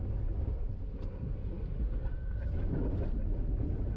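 Low, steady rumble of an off-road vehicle's engine running, heard from inside the cab, swelling a little about three seconds in.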